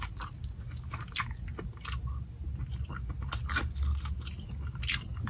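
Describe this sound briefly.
Close-up mouth sounds of a person chewing a hand-eaten mouthful of grilled tilapia, rice and raw tomato-onion salad: faint, with many small wet clicks and soft crunches.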